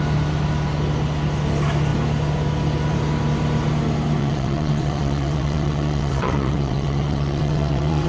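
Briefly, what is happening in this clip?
Kubota SVL75-2 compact track loader's diesel engine running steadily with a low drone while the machine works. A few sharp knocks cut through it.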